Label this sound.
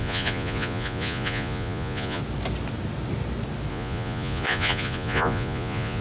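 card pack wrapper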